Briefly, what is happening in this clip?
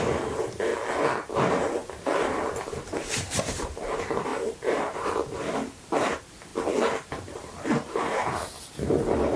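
Fingernails scratching, rubbing and tapping on the wipe-clean surface of a makeup bag: a continuous run of irregular short scratches and taps.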